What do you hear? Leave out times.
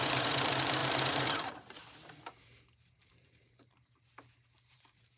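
Domestic sewing machine stitching a zipper onto a quilted fabric panel, in two steady runs.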